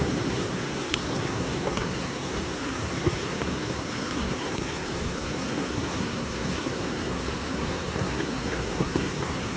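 Steady rain falling on a lake's surface, a dense even hiss with scattered sharp ticks, one louder tick about half a second in.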